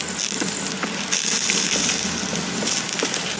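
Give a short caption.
Molten lead splashing onto chicken eggshells, sizzling and crackling with scattered small pops.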